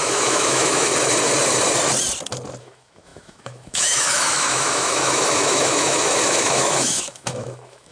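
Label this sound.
ice auger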